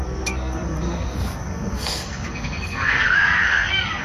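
A bird calls for about a second near the end: a burst of chirps ending in quick falling whistles. Earlier there are two light clicks as a bolt is worked into place.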